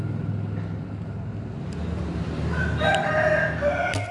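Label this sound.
rooster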